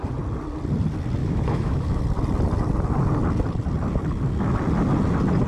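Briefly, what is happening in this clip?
Steady rumble of wind buffeting a bike-mounted action camera's microphone, mixed with knobby mountain bike tyres rolling over packed dirt singletrack.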